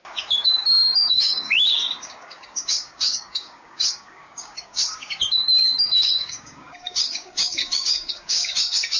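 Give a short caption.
Malaysian pied fantails calling at their nest: repeated bursts of high, squeaky chirping phrases.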